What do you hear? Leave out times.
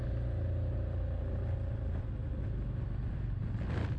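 Steady low rumble of a motorbike ridden slowly along a city street, with road traffic going past.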